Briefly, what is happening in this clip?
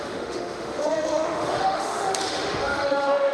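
Indoor futsal play echoing in a large sports hall: the ball being kicked and bouncing on the court floor, shoes squeaking in short high chirps, and players shouting to each other.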